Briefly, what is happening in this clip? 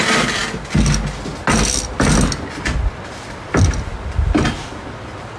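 Steel anvil stand and anvil being handled and turned over on a steel workbench: irregular metal-on-metal clanks and knocks, a dozen or so, some with a short ring.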